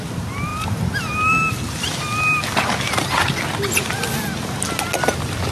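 Baby macaque crying: about five short, high-pitched squeals, each rising and then holding level, followed by a few sharp taps near the end.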